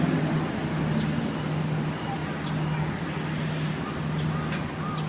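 Outdoor city ambience by a river: a steady low hum under a wash of background noise, with a few short bird calls in the second half.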